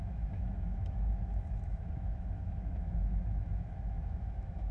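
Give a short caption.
Underwater rumble from a camera on a trawl net being towed and hauled in: water rushing past the camera with the trawling boat's engine and propeller, plus a faint steady whine.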